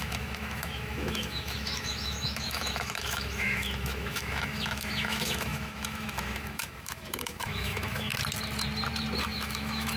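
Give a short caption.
Utility knife cutting into a thin plastic drink bottle: scattered sharp clicks and crackles of the plastic as it is cut and handled.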